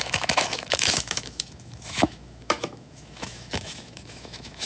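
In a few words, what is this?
booster pack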